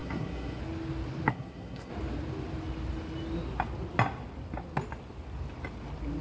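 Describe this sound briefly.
Plates, glassware and cutlery being handled on a restaurant table: several sharp clinks and knocks scattered through.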